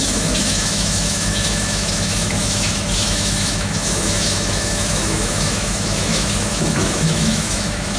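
Steady running water, like a tap into a sink, over a low steady hum, with a few faint knocks near the end.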